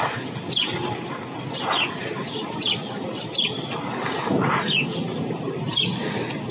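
A small songbird chirping over and over: short, high chirps that fall in pitch, roughly one a second.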